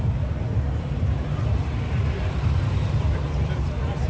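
Outdoor street-crowd ambience: a steady low rumble under a faint babble of many voices.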